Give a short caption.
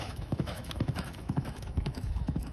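A quarter horse's hoofbeats on a soft dirt arena at a lope.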